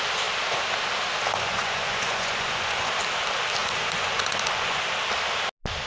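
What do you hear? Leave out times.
Steady rushing hiss of outdoor woodland ambience.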